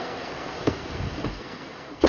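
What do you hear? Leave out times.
Cabin noise of a moving 2011 Bentley Continental Supersports: a steady rumble of road and wind noise, with a few sharp knocks.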